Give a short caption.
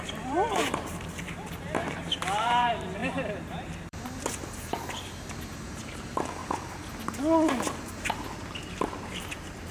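Tennis ball struck back and forth with rackets in a baseline rally on a hard court.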